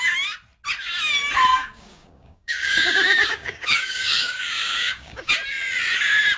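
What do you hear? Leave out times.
A dog crying out.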